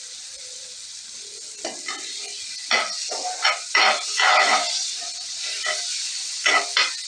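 Steel spatula stirring and scraping shallots, tomatoes and green chillies around a non-stick kadai, in a run of strokes starting about one and a half seconds in, over a light sizzle of frying in oil.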